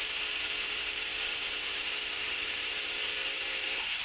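A steady machine-like hiss with a faint low hum; the hum stops about four seconds in.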